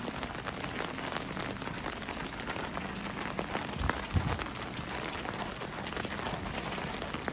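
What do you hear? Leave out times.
Steady heavy rain falling on the street and pavement, an even hiss of drops.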